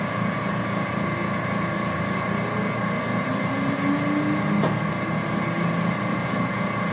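Steady mechanical hum of a running machine, with a few faint clicks.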